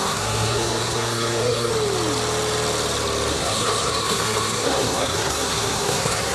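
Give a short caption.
Gravely 817 garden tractor engine running.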